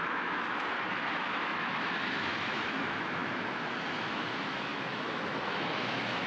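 Road traffic: cars passing one after another, their tyre noise swelling about a second in and again near the end.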